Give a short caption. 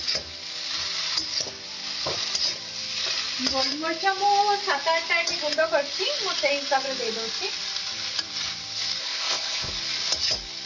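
Veg chow mein noodles sizzling in oil in an iron kadai on a gas flame while they are tossed and stirred with the sauces, the utensil clicking and scraping against the pan. A few brief pitched sounds come in between.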